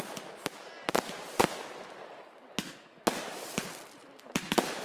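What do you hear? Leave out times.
Consumer aerial fireworks going off in a rapid, irregular run of sharp bangs, each burst trailing off in a short echo.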